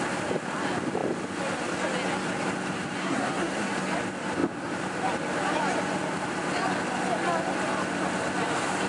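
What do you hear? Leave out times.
Passenger ferry's engine running with a steady drone, mixed with wind on the microphone and water rushing past the hull, under the chatter of passengers on deck.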